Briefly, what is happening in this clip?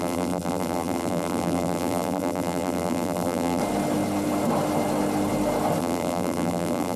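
Hoover VisionDynamic washing machine's drum tumbling a wet, sudsy load on the rinse.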